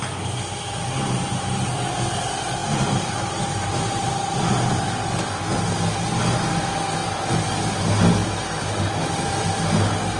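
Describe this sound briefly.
Homemade rotary veneer peeling machine running, its electric motors turning a log against the knife as a continuous sheet of veneer peels off.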